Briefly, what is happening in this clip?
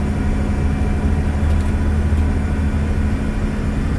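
Mercedes-Benz OC500LE CNG bus running: a steady, loud low engine rumble with faint whining tones that slowly rise and fall in pitch.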